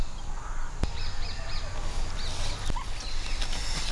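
Short, high animal calls repeated in small groups of two or three, over a low steady rumble, with a couple of single clicks.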